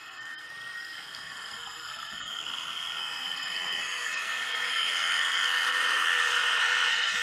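A motorboat's engine and propeller passing overhead, heard underwater as a whining drone. It swells gradually to its loudest about two-thirds of the way in, then fades quickly near the end.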